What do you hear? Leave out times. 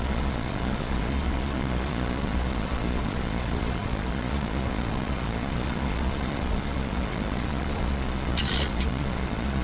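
Steady cabin noise inside a Boeing 737-800 cockpit on approach: engine and airflow noise, heaviest in the low end.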